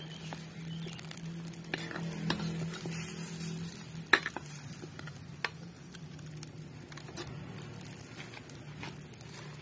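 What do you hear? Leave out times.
Metal spatula stirring and scraping in an aluminium pan of coconut-milk fish-head curry cooking over a wood fire, with scattered clinks and taps against the pan and a low steady background.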